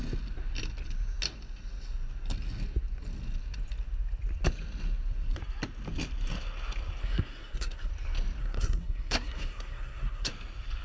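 Inline skate wheels rolling on concrete ramps, a steady low rumble mixed with wind on the microphone, with several sharp clacks of skates striking the coping and landing.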